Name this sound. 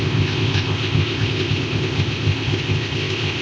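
machine hum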